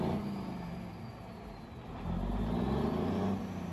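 1988 International F-9300 semi truck's diesel engine running, revved up twice: a surge fading over the first second, then a longer rise about two seconds in that holds for about a second and a half before dropping back.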